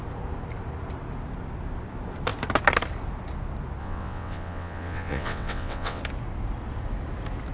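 Skateboard wheels rolling on concrete with a steady low rumble, then a quick cluster of sharp clacks about two and a half seconds in as the board is popped for a flip trick and slaps back down. A few lighter single clacks and clicks follow near the end.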